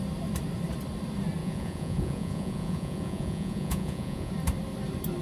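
Cabin noise of an Airbus A320 taxiing: a steady low drone from the engines and air conditioning, with a few light clicks and knocks in the cabin.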